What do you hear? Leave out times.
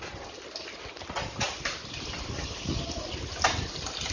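Metal spatula clattering and scraping against a wok in irregular bursts while stir-frying, over a steady sizzle of beef frying in oil.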